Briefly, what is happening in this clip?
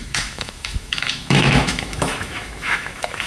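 Side cutters snipping plastic cable ties, a few short sharp clicks, with light knocks and taps as the tool is put down and the air suspension compressor is handled.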